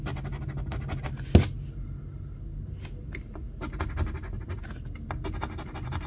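Metal coin scraping the coating off a paper scratch-off lottery ticket in quick repeated strokes, with one sharp tap about one and a half seconds in.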